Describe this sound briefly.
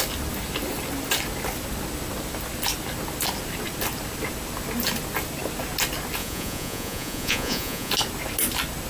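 A person eating noodles with chopsticks from a glass bowl.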